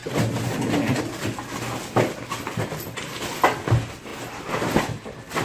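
Rummaging in a nylon tool bag and pulling out a plastic-wrapped power tool: crinkling plastic and a few sharp clicks and knocks. A few short, low hums come in between.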